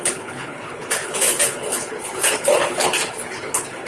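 Steel kitchen utensils clinking and knocking several times, the loudest knock about two and a half seconds in with a brief ring.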